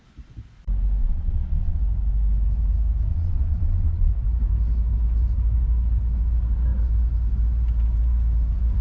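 Loud, steady low rumble of a vehicle on the move, starting abruptly about half a second in.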